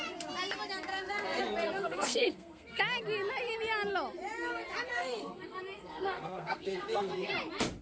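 Many children's voices talking and calling out over one another in an excited party crowd, ending with a sharp bang right at the close.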